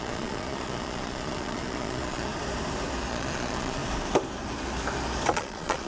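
Bernzomatic gas torch burning with a steady hiss as it heats a copper line on a refrigeration compressor for silver brazing. A few sharp knocks come in the second half as the torch is handled and moved.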